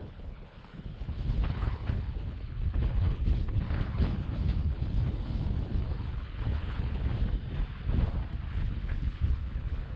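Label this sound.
wind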